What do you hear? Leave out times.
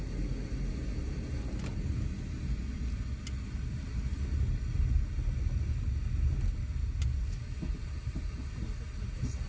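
Steady low rumble of a car driving on a paved road, heard from inside the cabin: road and engine noise.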